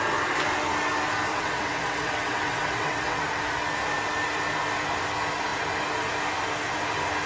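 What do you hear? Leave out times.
Hand-held hair dryer running steadily, a constant rush of air with a steady hum beneath it.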